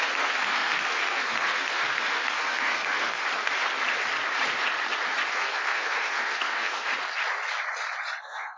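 Audience applauding steadily, fading out and stopping about a second before the end.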